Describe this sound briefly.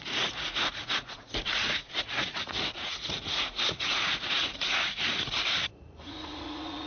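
Dry Sakrete concrete mix poured from its paper sack into a post hole around a wooden post.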